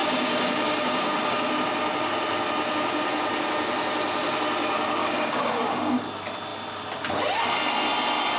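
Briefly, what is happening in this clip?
Metal lathe running, turning aluminium bar stock, with a steady motor-and-gear whine.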